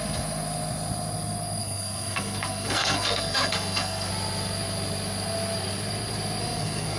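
Komatsu PC75 mini excavator's diesel engine running steadily under work, with a short cluster of knocks and clatter from the working machine about two and a half to three and a half seconds in.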